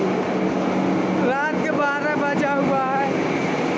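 Workshop machinery running with a steady drone and hum. A man's voice comes in over it from about one and a half seconds in.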